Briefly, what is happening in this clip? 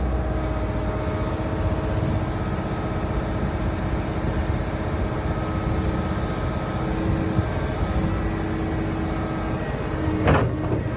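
Komatsu PC600LC-8 excavator's six-cylinder diesel engine running under load with a steady hydraulic whine as the boom, arm and bucket are worked.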